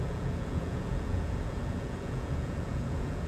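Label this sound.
car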